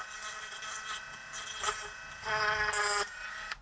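1x30 belt sander running with a steady whine while the tip of a knife-sharpening angle guide is ground on its belt and platen; the grinding gets louder for about a second near the end, then the sound cuts off suddenly.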